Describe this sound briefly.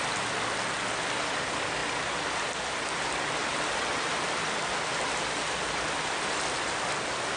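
Rushing floodwater of the swollen DuPage River, a steady hiss of moving water.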